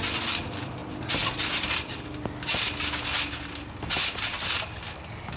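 A trampoline mat and springs under two people bouncing: irregular thuds of feet landing, about one every second or so, with light metallic clinks.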